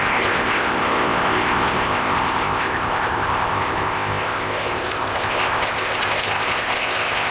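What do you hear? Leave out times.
Heavy rain falling with a steady, even hiss, with city traffic running beneath it.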